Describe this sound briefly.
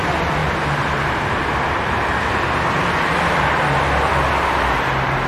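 City street traffic ambience: a steady wash of passing cars with a low engine rumble underneath, slowly rising and falling in loudness.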